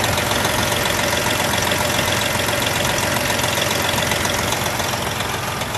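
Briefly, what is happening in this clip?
The turbocharged Detroit Diesel engine of a 1999 Sterling A9522 truck idling steadily with diesel clatter, heard close up in the open engine bay.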